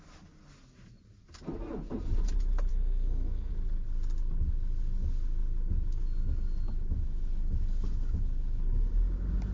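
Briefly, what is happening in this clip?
Iveco Daily van heard from inside its cab.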